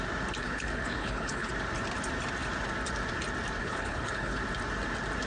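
Steady hum inside a running car, with faint scattered clicks of someone chewing crispy fried chicken.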